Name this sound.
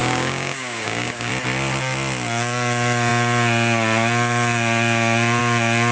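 chainsaw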